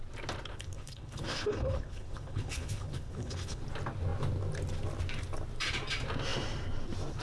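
Steady low rumble of a boat's engine heard inside the cabin, under small clicks and rustles of crab shell being handled.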